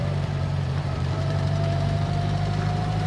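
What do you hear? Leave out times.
Big diesel farm tractors running as they drive past in a line, their engines giving a steady low hum.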